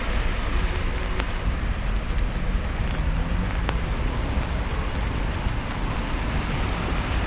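Rain falling on an umbrella with the microphone mounted on it: a steady hiss broken by a few sharper drop ticks, over a steady low rumble.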